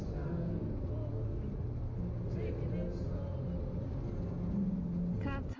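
Van driving at highway speed, heard as a loud, steady low rumble of road and engine noise that cuts off abruptly near the end.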